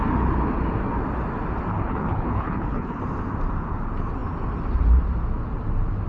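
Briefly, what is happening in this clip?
Road traffic on a town street.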